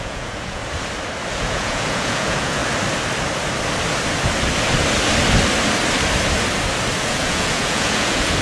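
Wind outdoors: a steady rushing noise that swells about a second in, with low gusts buffeting the microphone, strongest near the end.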